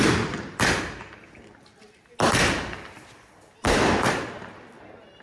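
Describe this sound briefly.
Firecrackers going off.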